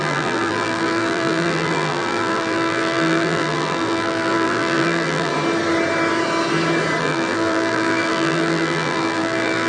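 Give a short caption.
Eureka Bravo upright vacuum cleaner running on carpet.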